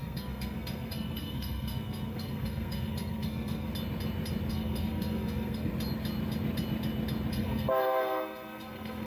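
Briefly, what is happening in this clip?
Diesel freight locomotives running under power as they lead a train in, their engines a steady low rumble.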